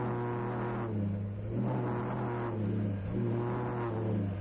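Homemade LPG-fuelled valveless pulse jet engine running with a deep, loud droning tone, its pitch wavering and surging roughly once a second, the sign of an unsteady, not-yet-settled resonance during start-up.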